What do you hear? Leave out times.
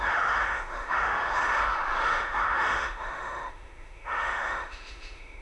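A large flock of rooks cawing at dusk, a dense chorus of overlapping harsh calls.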